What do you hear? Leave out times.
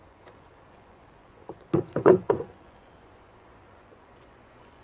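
Wire cutters snipping the ends of chicken wire: a few faint clicks.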